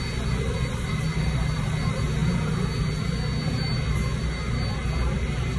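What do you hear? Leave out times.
Steady low hum and rumble of an R188 subway train standing at a station platform with its doors open, with a faint steady high whine.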